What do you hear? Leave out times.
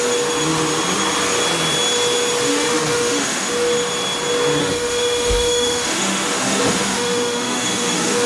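Upright vacuum cleaner running while pushed back and forth over carpet: a steady motor whine with high tones over a rushing hiss, and a lower hum that rises and falls with each stroke. A few short knocks.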